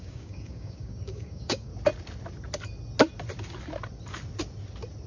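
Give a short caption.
A knife chopping into a freshly harvested bamboo shoot: several sharp, separate cuts at uneven intervals.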